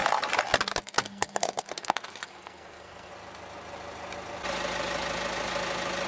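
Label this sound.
toy car crushing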